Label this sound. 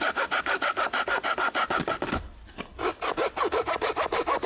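hand saw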